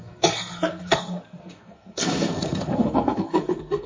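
Bathroom sink water draining: two short gulps early on, then a longer stretch of weird sucky, gurgling sounds in the second half.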